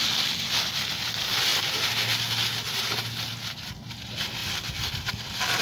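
Paper towel rubbing and rustling as it wipes down engine parts.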